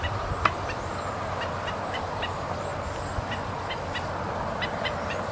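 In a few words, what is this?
black-necked stilt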